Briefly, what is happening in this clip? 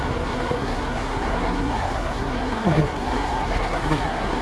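Motorcycle engine running steadily as the bike rides along, with wind rushing over the microphone.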